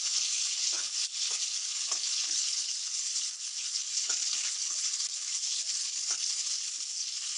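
Shallots, ginger, garlic and split tomatoes sizzling as they sauté in a hot cheenachatti (Indian wok). A spatula stirs them, knocking against the pan now and then.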